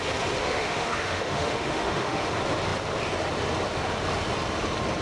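Giant mining haul truck running steadily while its raised bed tips and a load of rock slides and pours out.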